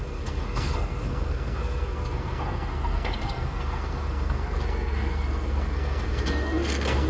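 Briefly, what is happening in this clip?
Shantui crawler bulldozer's diesel engine running steadily under load as it pushes sand, with its steel tracks clanking.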